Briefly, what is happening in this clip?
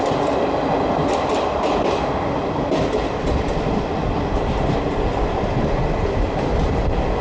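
ICF passenger coaches running at speed on the track: a steady rolling rumble of wheels on rail.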